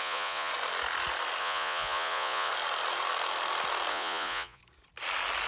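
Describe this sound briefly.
Hyper Tough 20V cordless reciprocating saw cutting through a tree limb, the blade working back and forth in the wood.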